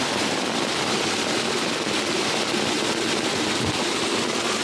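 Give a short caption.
Small rocky stream rushing steadily over stones, running high and rising after heavy rain.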